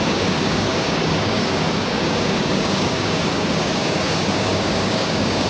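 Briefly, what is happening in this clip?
Tohoku Shinkansen 200 series train moving past a platform: a steady rushing noise of wheels and running gear over a low hum.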